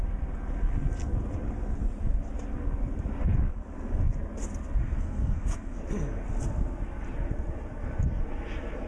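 Hand pump on a bottle of marine gear oil being worked stroke by stroke, forcing oil into the outdrive to flush out water-contaminated lube, with faint clicks about once a second over a low rumble.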